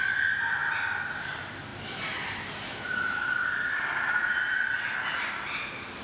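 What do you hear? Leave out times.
Bird-like whistled calls repeating.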